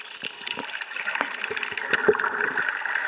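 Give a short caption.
Underwater ambience picked up by a submerged camera: a steady muffled rush of moving water, with many scattered sharp clicks and crackles and irregular low gurgles.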